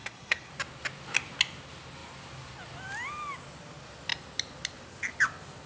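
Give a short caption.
Rose-ringed parakeet giving short, sharp squawks in quick runs.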